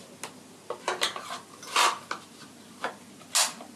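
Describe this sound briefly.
Revo K200 over-and-under shotgun being assembled: a string of sharp metallic clicks and clacks as its parts are fitted and locked together.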